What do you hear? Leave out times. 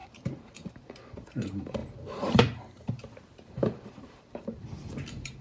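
Cardboard trading-card boxes being handled and shifted, with scattered rubbing, scraping and light knocks.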